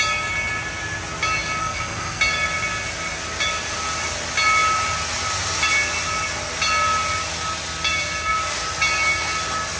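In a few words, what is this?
locomotive bell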